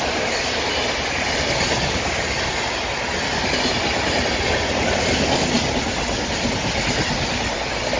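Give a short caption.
An express passenger train hauled by a WAP-7 electric locomotive runs through close by at speed. The long rake of coaches rumbles past with wheels clattering rhythmically over the rail joints, swelling and ebbing.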